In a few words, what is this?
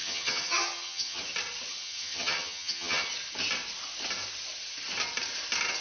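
frying food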